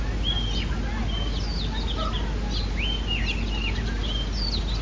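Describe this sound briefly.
Male Oriental magpie-robin singing: a continuous run of short, clear whistled notes that sweep up and down in pitch, over a steady low background rumble.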